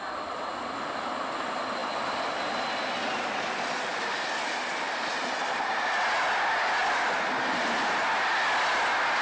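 Passenger train running through a station at speed: a rush of wheels on rails and air that grows louder, is loudest over the second half, and drops away just at the end.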